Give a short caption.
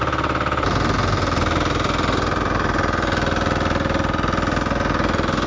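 Small engine of a walk-behind vibratory roller running steadily as the roller compacts loose backfill soil.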